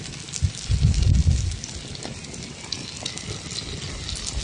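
Masala-coated fish sizzling on an oiled stone slab heated by a wood fire, with small scattered crackles. A brief low rumble about a second in is the loudest thing.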